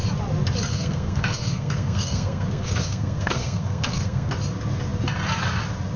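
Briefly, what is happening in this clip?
Oyster blade and chuck flap steak pieces sizzling on a hot iron plate, with dense irregular crackling, over a low steady hum.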